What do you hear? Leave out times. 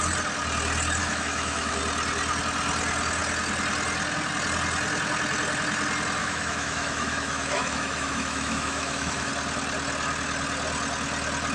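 Landini tractor's diesel engine running steadily while it works a hydraulic grab loader.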